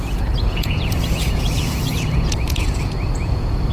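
Outdoor ambience: a steady low rumble of wind on the microphone, with a fast run of faint, short chirps from a small animal and a single sharp click about half a second in.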